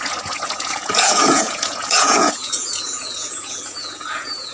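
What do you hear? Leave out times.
Curry bubbling in a black iron wok over a wood fire.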